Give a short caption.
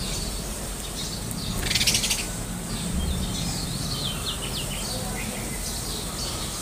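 House sparrows chirping in short, scattered calls over a steady faint background hiss.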